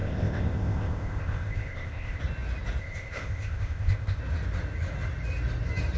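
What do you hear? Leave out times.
Loaded freight train flatcars rolling past close by: a steady low rumble of steel wheels on the rails with clickety-clack over the joints.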